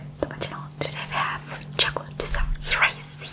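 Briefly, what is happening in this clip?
Whispered speech close to the microphone, starting after a brief silence, over a steady low hum.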